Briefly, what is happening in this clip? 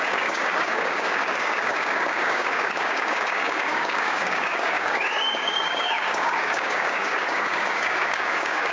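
A large audience applauding steadily.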